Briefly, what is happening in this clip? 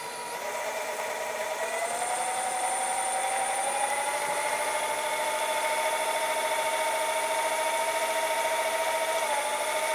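Nutrimill Artiste stand mixer's motor whining as it spins the wire beater paddles and scraper through cream cheese and butter for buttercream.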